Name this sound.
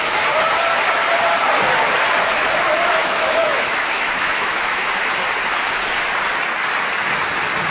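audience applause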